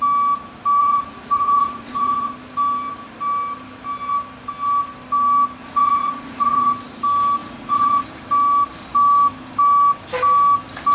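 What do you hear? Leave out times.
Mack LR garbage truck running.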